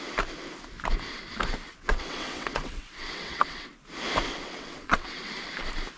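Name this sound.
footsteps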